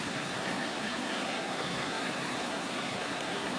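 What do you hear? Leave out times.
Vehicle engine idling with a steady hum under a constant wash of outdoor noise.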